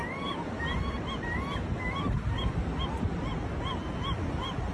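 Gull calling in a quick run of short rising-and-falling notes, about two or three a second, over a steady low rumble of wind on the microphone.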